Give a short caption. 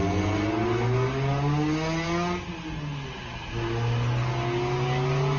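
Mazda RX-8's two-rotor Renesis rotary engine, breathing through an HKS metal catalyst and Autoexe muffler, revving up through the gears on a chassis dynamometer during a power run.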